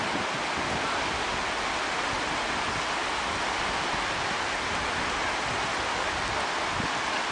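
Steady hiss of surf washing on a beach, with wind rumbling on the microphone.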